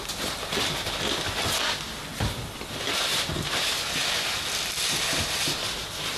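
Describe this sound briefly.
A man handling a paper tissue at a table, wiping his face with it.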